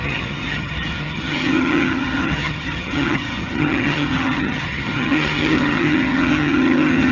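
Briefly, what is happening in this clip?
KTM motocross bike engine, heard close from the bike, revving hard up and down as the rider accelerates and backs off the throttle. The throttle is briefly cut several times.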